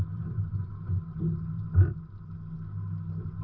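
Fishing boat's engine running with a steady low drone, and a single sharp knock about one and a half seconds in.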